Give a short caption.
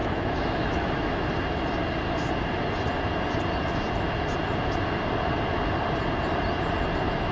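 Steady wind noise rushing on an outdoor microphone.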